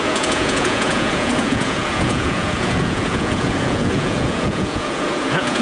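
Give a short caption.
Ride-on miniature railway train, hauled by a miniature BR Class 31 diesel-outline locomotive, running along its track. The wheels rumble and clatter steadily on the rails, heard close up from a passenger car.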